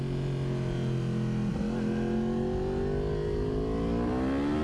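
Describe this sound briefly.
Yamaha R1 sport bike's crossplane inline-four engine under way.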